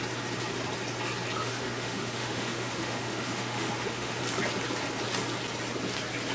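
Steady rush of water circulating through saltwater aquarium tanks and their plumbing, over a low, even pump hum.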